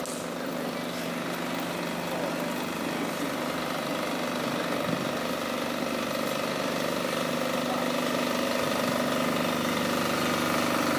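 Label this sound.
engine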